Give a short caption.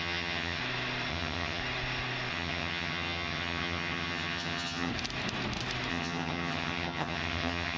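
Rear-load garbage truck standing and running steadily: a constant low engine hum under a broad, even hiss.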